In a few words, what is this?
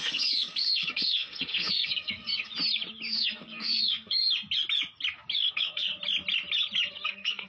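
chick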